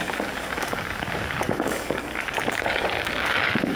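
Distant fireworks and firecrackers going off across a town: an irregular scatter of pops and bangs over a faint hiss, with a few louder bangs in the second half.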